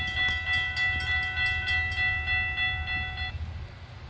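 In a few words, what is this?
train horn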